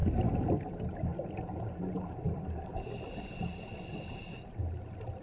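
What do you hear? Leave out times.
Scuba regulator breathing heard underwater.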